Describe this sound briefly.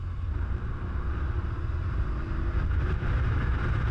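BMW R1200GS Adventure's boxer-twin engine running under way on a gravel track.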